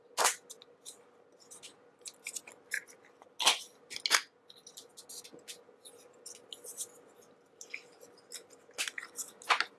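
A plastic Play-Doh tub being opened and the dough dug out: scattered clicks and scraping of fingers and nails on the plastic tub and lid, with a few sharper clicks among them.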